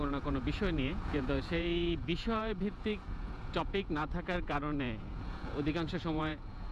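A man talking throughout, over the steady low rumble of a motorcycle being ridden: engine and wind on the helmet-mounted microphone.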